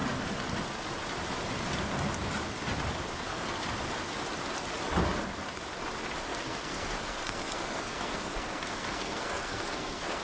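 Heavy rain with big drops pouring steadily onto a corrugated zinc roof sheet, an even rushing patter, with one short, louder low thump about four and a half seconds in.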